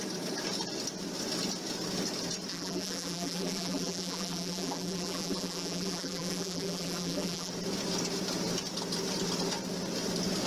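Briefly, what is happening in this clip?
A wet shaker table running: a steady rush of wash water over the deck, with a steady machinery hum underneath.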